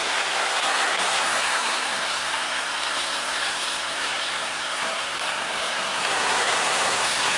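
Steady rushing noise of wind and road on the microphone of a camera riding on a moving bicycle, swelling a little about a second in and again near the end.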